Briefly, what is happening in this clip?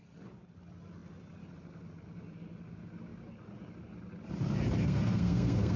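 Engine noise at a drag strip.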